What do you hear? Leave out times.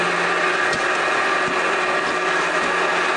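Electric potter's wheel motor running with a steady hum made of several constant tones.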